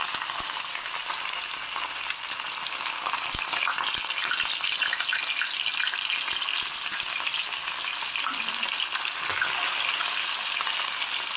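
Masala-coated sankara (red snapper) fish pieces frying in sesame oil on an iron dosa tawa: a steady, busy sizzle and crackle, with a few knocks as pieces are laid into the pan. The lively sizzle is the sign that the undersides are not yet cooked through.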